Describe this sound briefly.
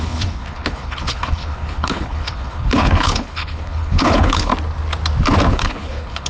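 Sherco trials bike being kick-started again and again without catching.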